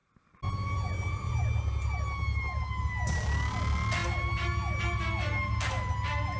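Fire engine siren wailing, its pitch rising and falling slowly, heard from inside the moving truck's cab over a loud engine drone. It starts abruptly about half a second in, with several short loud blasts over it in the middle.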